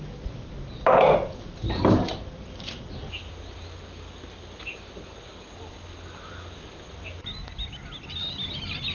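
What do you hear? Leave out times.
Kitchen utensils and pots knocking and clinking, about ten separate sharp strikes spaced irregularly.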